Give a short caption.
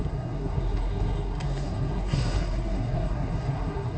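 Steady engine and road rumble heard from inside a car driving in traffic.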